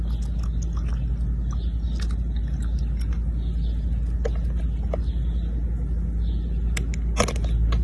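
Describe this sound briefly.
A steady low rumble with scattered faint clicks and ticks.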